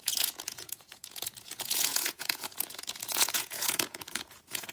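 Foil-lined trading card pack wrapper being torn open and pulled apart by hand: a dense run of crinkling and tearing crackles that dies away shortly before the end.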